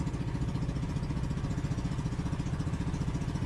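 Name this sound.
boat engine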